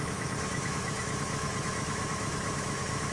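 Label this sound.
car engine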